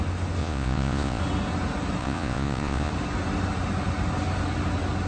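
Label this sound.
aircraft hum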